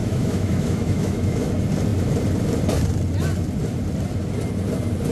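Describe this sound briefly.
Rail bike's steel wheels running steadily along the track, a continuous low rumble.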